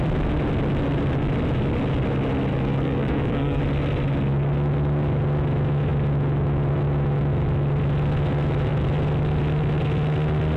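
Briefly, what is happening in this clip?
Snowmobile engine running under way, heard from the rider's seat, very loud throughout.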